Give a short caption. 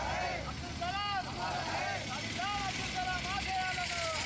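A group of men shouting slogans together in raised voices, phrase after phrase, with road traffic running underneath.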